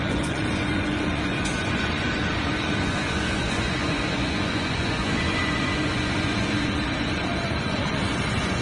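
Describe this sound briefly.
Steady machinery noise of an automated forging line running, with motors and drives humming and a few faint steady tones.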